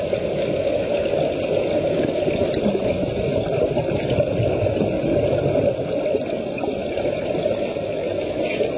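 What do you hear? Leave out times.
Steady rushing water noise recorded underwater, with the bubbling of divers' exhaled air.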